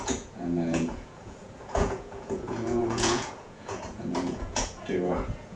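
A man's low muttering under his breath while fitting the plastic handle parts of a lawn vacuum together, with a few clicks and knocks of the parts; the sharpest knock comes about one and a half seconds in.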